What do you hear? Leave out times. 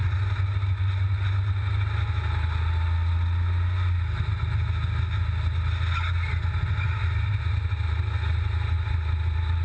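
Dune buggy's V8 engine running steadily at speed, recorded on board, with little change in revs.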